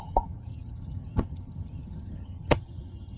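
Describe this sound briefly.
A few sharp clicks and knocks.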